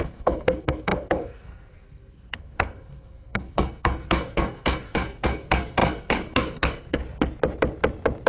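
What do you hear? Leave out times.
A hammer tapping wet, heavy saddle-skirting leather around the bar of a saddle tree, working it into shape.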